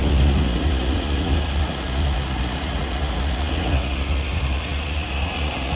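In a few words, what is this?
diesel engine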